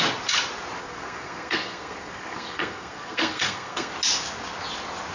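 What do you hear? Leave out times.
Scattered clicks and knocks of a screwdriver and hands working the screws that hold a loudspeaker in a Metz flat-screen TV's metal chassis.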